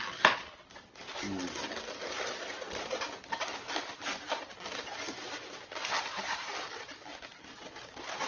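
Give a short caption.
Latex 260 twisting balloons rubbing and squeaking against each other and against hands as they are twisted and pushed together.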